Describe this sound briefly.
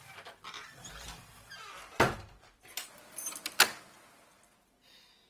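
Rattling and clicking of a wooden door's lever handle and lock, with keys jangling. There are two sharp knocks.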